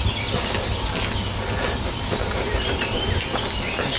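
Footsteps on a paved lane, with birds chirping in the background and a low rumble underneath.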